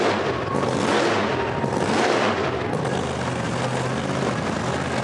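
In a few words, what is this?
race car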